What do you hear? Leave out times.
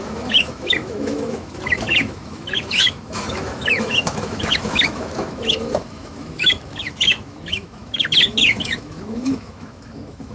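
Many budgerigars chattering together: a steady stream of quick, high chirps over a lower warbling. This is the breeding-time chatter of budgies.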